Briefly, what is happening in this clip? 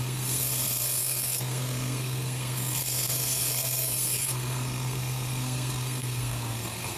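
Bench belt sander motor humming steadily while a blade of coil spring steel is ground against the abrasive belt.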